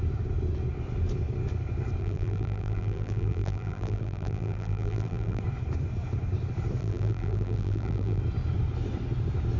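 Steady low outdoor rumble with a few faint clicks over it.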